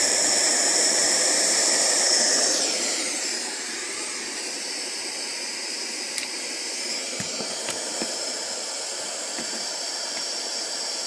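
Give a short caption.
Handheld gas soldering torch burning with a steady hiss as its flame heats a twisted wire splice for soldering.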